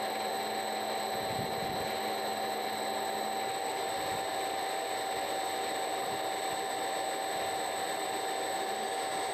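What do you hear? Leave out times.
Air-cooled CNC spindle motor running on a variable-frequency drive: a steady electric whine made of several tones. Its pitch steps up a few times as the drive frequency is raised from about 32 Hz to 70 Hz.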